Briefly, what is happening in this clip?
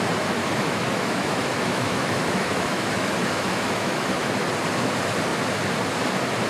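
Small waterfall on a mountain stream rushing steadily over boulders.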